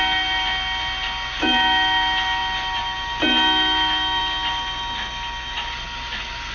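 Mantel bracket clock striking the hour: three slow, evenly spaced strokes about two seconds apart, each ringing on and fading. After the last stroke the clock's movement ticks, with small clicks.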